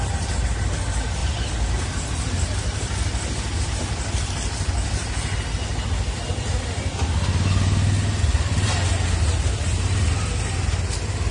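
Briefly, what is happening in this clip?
Street ambience.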